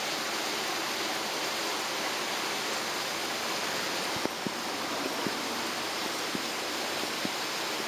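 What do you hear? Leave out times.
Water pouring from an inlet pipe into a fish tank, splashing steadily onto the surface.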